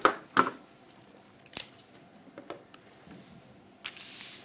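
A couple of sharp plastic knocks as the Bodyguard 323 infusion pump is handled and set down on a table, then a lighter click. Near the end comes a short rustle of a plastic wrapper.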